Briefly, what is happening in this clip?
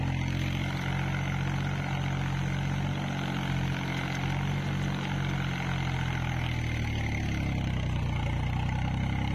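Swaraj 735 FE tractor's three-cylinder diesel engine running steadily, heard close from the driver's seat.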